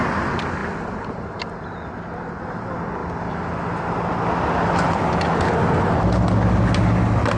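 Steady road traffic noise with faint voices. About six and a half seconds in, a skateboard starts rolling on concrete, a low rumble with a few sharp clicks.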